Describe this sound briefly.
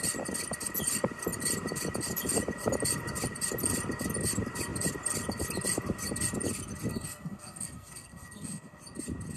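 Chiltrix CX30 heat pump outdoor unit's condenser fan running with a loud, squeaky noise from the fan area.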